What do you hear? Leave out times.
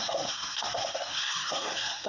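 Wooden spatula gently stirring and turning thick, wet gram-flour curry in a pan, giving a run of irregular wet scraping and sloshing strokes.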